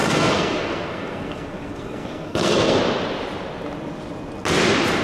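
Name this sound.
impact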